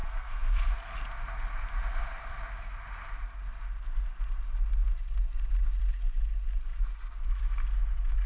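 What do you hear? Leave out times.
Wind buffeting a helmet-mounted action camera's microphone in a loud, constant low rumble, over the rattle and crunch of mountain bike tyres rolling fast down a gravel trail. Short high squeaks come and go throughout.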